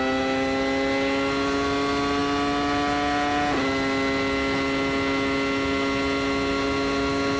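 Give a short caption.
An engine accelerating hard.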